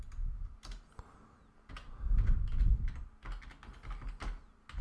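Computer keyboard keys tapped one at a time at an uneven pace as a password is typed. A low rumble about two seconds in is louder than the keystrokes.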